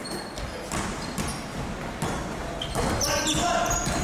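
Basketball bouncing on an indoor court during play, with sharp short thumps scattered through and players' calls about three seconds in.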